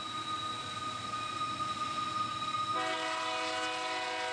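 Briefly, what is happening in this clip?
Diesel locomotive's multi-tone air horn sounding four blasts, long, long, short, long, over the steady rumble of the approaching train.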